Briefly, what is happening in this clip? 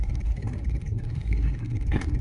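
A person biting into and crunching a crisp tortilla chip, the Paqui One Chip Challenge chip.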